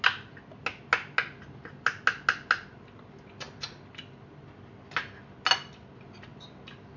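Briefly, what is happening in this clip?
Metal spoon clinking against a small ceramic bowl while a chili and lemon dip is stirred and pressed.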